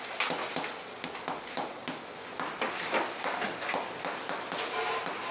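Chalk writing on a chalkboard: an irregular run of sharp taps, about three or four a second, as letters are stroked onto the board.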